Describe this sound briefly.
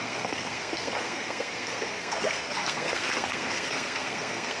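Shallow river flowing and rippling over rocks: a steady rush of water.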